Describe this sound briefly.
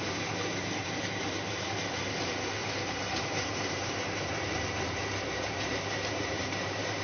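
Metal lathe running steadily with a steady low hum as it turns a large steel roller shaft. The cutting tool is working the shaft's end journal down to bearing size.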